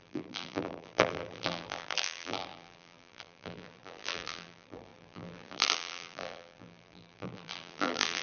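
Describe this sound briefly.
A cardboard shipping box being cut open.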